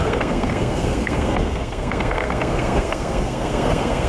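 Triple outboard motors running steadily as the boat moves ahead, mixed with the rush of the wake and wind buffeting the microphone. Scattered light clicks are heard throughout.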